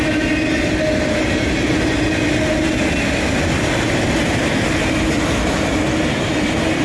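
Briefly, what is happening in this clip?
Freight train of enclosed autorack cars rolling past close by: a steady rumble of steel wheels on rail with a constant hum and fainter higher whining tones from the wheels.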